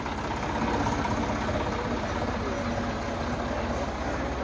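Massey Ferguson 260 Turbo tractor's three-cylinder diesel engine idling steadily.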